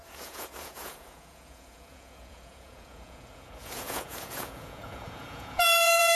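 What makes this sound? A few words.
train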